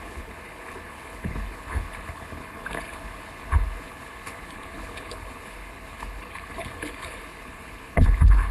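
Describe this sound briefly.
Kayak being paddled on a creek: paddle strokes splashing and water washing against the hull, heard through a camera on the front deck, with irregular knocks and low thumps.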